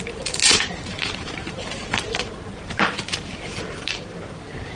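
Handling noise from a new 2-in-1 hair straightener and curler: light plastic clicks and rattles as its plates are opened and closed, with rustling. The sharpest click comes about three seconds in, another about a second later.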